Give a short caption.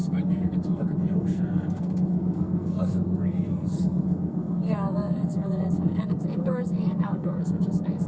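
Steady engine and road drone inside a moving car's cabin, with a voice heard over it at times.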